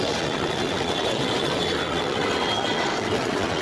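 Steady traffic noise from a busy street, with no distinct single event.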